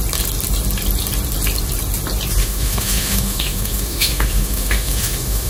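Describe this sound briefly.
Diced onion and garlic sizzling gently in olive oil in a pot: a steady hiss with scattered small pops and crackles.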